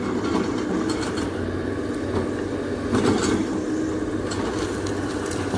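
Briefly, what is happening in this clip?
CAT 320D hydraulic excavator's diesel engine running steadily under working load as the boom and bucket move through soil and brush, with scattered knocks and scraping clatter.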